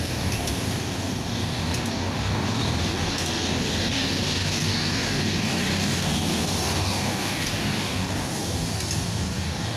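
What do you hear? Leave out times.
Street traffic: cars and motorcycles passing on a city road.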